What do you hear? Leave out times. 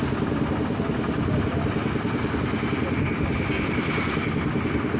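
Steady engine running without a break, its level unchanged throughout.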